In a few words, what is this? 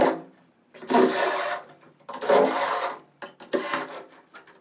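woodworking tools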